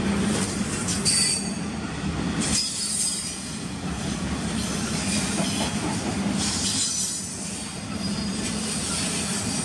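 Double-stack intermodal well cars rolling past at speed, a steady rumble and rattle of steel wheels on rail. Brief high-pitched wheel squeals come in about one and a half seconds in and again about six and a half seconds in.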